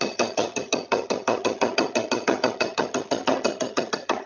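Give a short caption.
Upturned metal food tin knocking and rattling against the rim of a ceramic bowl, with ringing clinks, as it is shaken to empty out canned macaroni cheese. Faint scattered taps come first.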